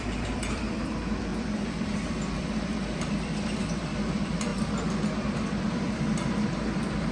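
Diesel engine of a mini excavator running steadily as it swings and works its arm, with a few faint light metallic clinks.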